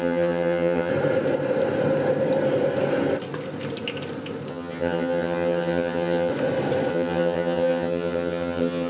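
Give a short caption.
Wet squelching and sloshing of hands kneading meat strips in thick starch batter, over a steady kitchen roar.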